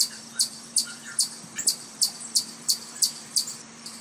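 Eastern chipmunk giving its repeated chip call: short, high-pitched chirps at a steady pace of about two and a half a second.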